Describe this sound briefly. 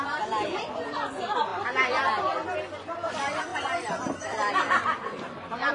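Crowd chatter: many people talking at once around a registration table.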